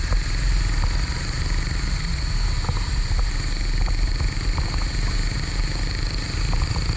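Motorcycle riding along in traffic, heard from the rider's seat: a steady low engine and road rumble, with a few faint ticks.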